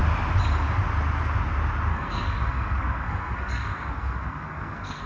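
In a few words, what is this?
animal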